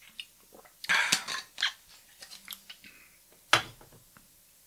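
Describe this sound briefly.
A man gulping and swallowing from a drinks bottle.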